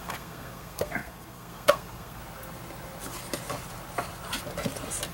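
Scattered light clicks and taps of paper and craft supplies being handled on a cutting mat, with one sharper tap about two seconds in.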